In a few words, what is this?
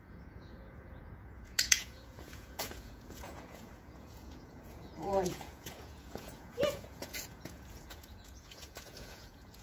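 voice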